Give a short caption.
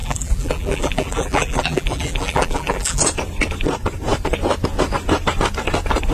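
Close-miked chewing of a soft steamed bun, a dense run of small wet clicks and smacks from the mouth, over a low steady hum.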